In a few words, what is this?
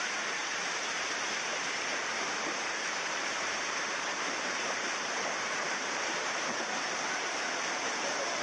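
river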